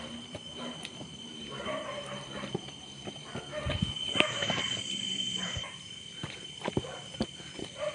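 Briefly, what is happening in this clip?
Footsteps crunching and rustling through grass and undergrowth, with many irregular steps and brushes against vegetation. A steady, high-pitched insect trill runs underneath without a break.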